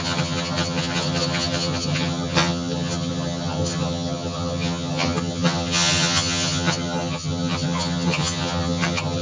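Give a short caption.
An engine idling steadily with a fast, even clatter, and a few brief bursts of metallic rattling over it.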